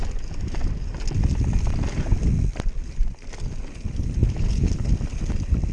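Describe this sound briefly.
Canyon Spectral full-suspension mountain bike running fast down a rough dirt trail: a constant low rumble of tyres and wind on the microphone, broken by many irregular knocks and rattles as the bike hits bumps.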